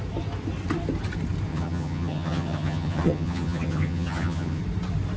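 Liquid being poured from a cup into a large cooking pot over a wood fire, with small clicks and two sharp knocks, about three seconds in and near the end.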